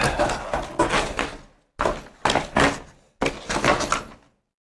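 Chocolate bar packaging being handled: the black foil wrapper crinkling and the cardboard sleeve knocking on a wooden table, in short irregular bursts that stop near the end.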